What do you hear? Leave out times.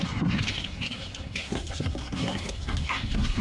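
Irregular wet clicks, knocks and splashing as crabs, apple snails and small fish are handled and sorted by hand in a plastic tub of water.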